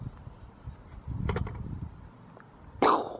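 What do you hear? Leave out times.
Several sharp knocks and clanks.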